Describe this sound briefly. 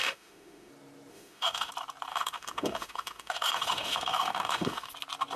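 Small plastic and metal parts clicking, scraping and rattling under the fingers as a steering pushrod is fitted to a servo horn and the jet nozzle is moved by hand on a 3D-printed hull. Scattered sharp clicks.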